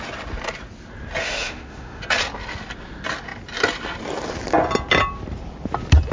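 Steel shovel scraping and spreading crushed-stone base (stone dust and aggregate) over the dirt bottom of a hole, with small clinks of metal on stone. About six seconds in comes a single heavy thud, a steel hand tamper striking to compact the base.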